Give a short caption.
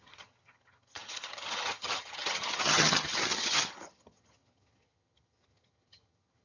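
Clear plastic window tint film and its liner crinkling and crackling as they are handled and peeled on glass, in three bursts.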